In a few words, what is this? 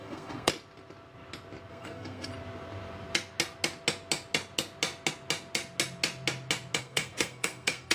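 chipping hammer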